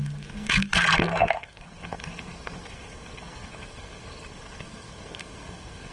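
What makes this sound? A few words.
water splashing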